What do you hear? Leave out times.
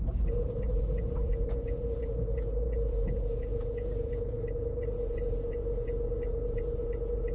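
Car's engine and tyre rumble heard from inside the cabin.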